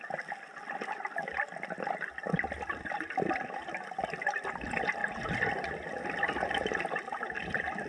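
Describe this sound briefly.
Scuba diver breathing through a regulator, heard through an underwater camera housing.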